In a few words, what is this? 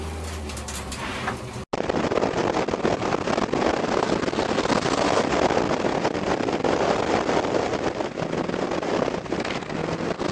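race car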